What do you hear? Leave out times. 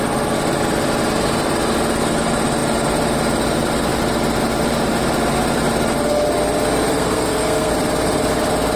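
Parked Shizuoka Railway 1000 series electric train humming steadily.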